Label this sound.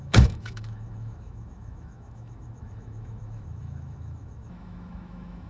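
car door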